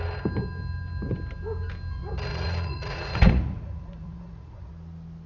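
Telephone bell ringing in short double rings, one ending just after the start and the next about two and a half seconds in, with a dull thump as the second ring ends.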